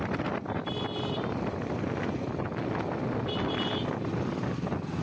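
Bajaj Pulsar 220's single-cylinder engine and wind rushing past the microphone while riding, as a steady noise. A vehicle horn sounds twice, briefly, about half a second in and again about three and a half seconds in.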